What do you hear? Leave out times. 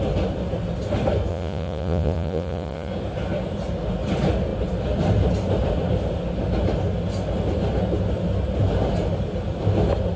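Running noise of a 762 mm narrow-gauge Yokkaichi Asunarou Railway train heard from inside the car: a steady low rumble of wheels on rail, with a few faint clicks from rail joints.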